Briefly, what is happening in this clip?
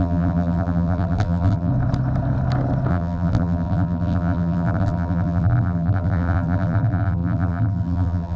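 Vehicle engine running while driving over a grassy yard, picked up close by a camera mounted on the hood.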